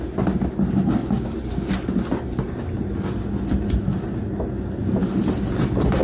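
Folding knife slitting the packing tape and cardboard along a shipping box's seam: irregular scratchy scrapes and small ticks as the blade is drawn along.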